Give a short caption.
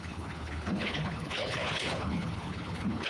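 Diesel engines of a Hitachi excavator and dump trucks running steadily, with repeated short crunching bursts as bucketloads of soil and rock drop into a dump truck's bed.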